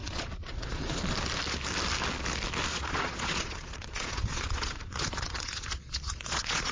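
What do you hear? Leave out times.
Irregular crinkling and rustling, like plastic being handled, over a steady low rumble.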